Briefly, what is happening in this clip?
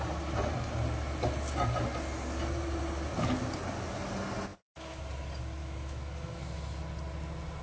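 Tracked hydraulic excavator's diesel engine running steadily under load while it digs.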